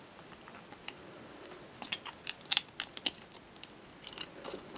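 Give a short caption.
Thin foil chocolate-coin wrapper crinkling in the fingers as it is squeezed and wrapped tightly around a foil stem, in scattered bursts of small crackles.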